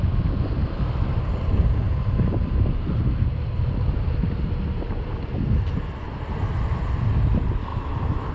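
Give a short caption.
Steady, loud low rumbling noise with a hiss above it and no distinct events.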